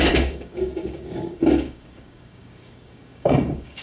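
Three clunks about a second and a half apart, the middle one the loudest, as the bare aluminium Tecumseh HSK70 engine block is turned and set down on a wooden stand. Quieter handling noise comes between them.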